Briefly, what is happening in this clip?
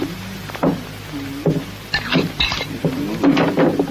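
A spoon clinking and scraping against an iron frying pan and plate of beans as someone eats, about a dozen sharp, separate clinks.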